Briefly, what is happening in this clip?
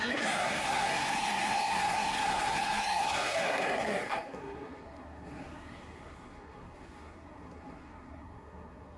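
Traxxas X-Maxx 8S electric RC monster truck's brushless motor and drivetrain whining as it drives on asphalt.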